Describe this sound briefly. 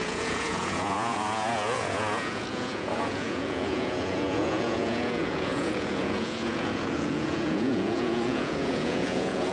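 Several vintage motocross motorcycles racing, their engine notes overlapping and rising and falling as the riders rev through the track.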